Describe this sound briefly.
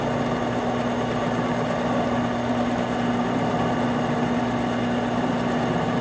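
Harbor Freight 7x10 mini lathe running at a steady speed while taking a turning cut on a metal bar, its motor and gear train giving a constant hum with a steady low tone.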